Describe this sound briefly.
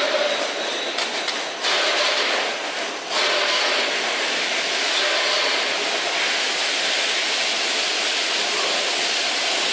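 Vacuum packaging line running: the AIRZERO AZA-450ES vacuum packaging machine and its conveyor make a steady, loud mechanical hiss and hum, with a few louder stretches of hiss.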